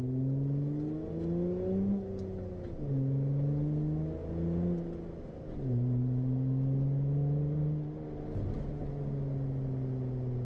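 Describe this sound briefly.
Straight-piped Hyundai Tiburon's exhaust heard from inside the car while driving. The engine note climbs as it accelerates and drops at each upshift.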